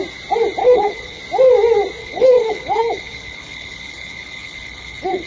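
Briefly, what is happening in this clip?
Great horned owl hooting.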